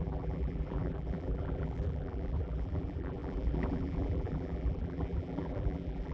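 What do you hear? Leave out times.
Wind buffeting the microphone held out of an open window of a moving train, over the steady rumble of the carriage running along the track.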